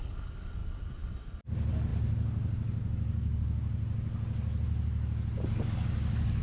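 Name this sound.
ferry engine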